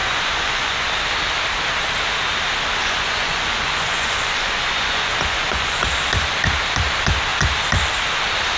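Tent stake being hammered into forest ground with a piece of wood: a series of about eight sharp knocks, roughly three a second, starting about halfway in, over a steady background hiss.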